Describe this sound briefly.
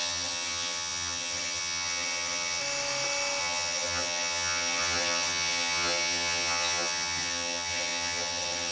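Align T-Rex 250 electric RC helicopter in flight: the high whine of its electric motor and drivetrain with rotor buzz.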